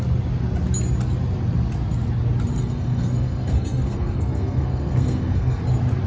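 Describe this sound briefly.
Steady low rumble of an engine running, with a few faint clicks.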